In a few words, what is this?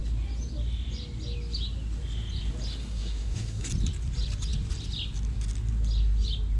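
bird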